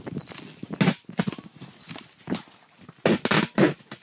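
Knife blade sawing through the PVC tube of an inflatable boat: a few sharp, separate cutting strokes, one about half a second in and a quicker cluster near the end.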